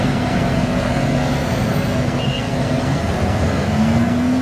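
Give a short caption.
Inside a moving 1998 Orion V transit bus: its Detroit Diesel Series 50 engine and Allison B400R automatic transmission running loudly under a steady hiss.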